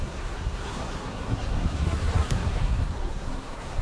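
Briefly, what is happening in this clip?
Surf washing against jetty rocks, with gusty wind rumbling on the microphone.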